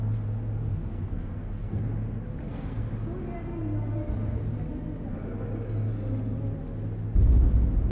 walk inside, basilica ambience, there is a nice echoing moment from outside to the inside - sounds of the crowd ...